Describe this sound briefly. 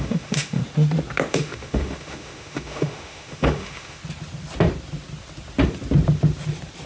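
Hands lacing and tying a figure skate boot, handling it on a workbench: scattered, irregular knocks and taps with faint rustling between them.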